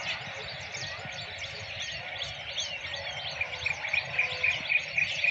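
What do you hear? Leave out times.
Several birds chirping and singing together.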